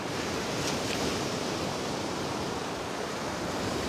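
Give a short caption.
Gulf of Mexico surf breaking and washing up on a sandy beach.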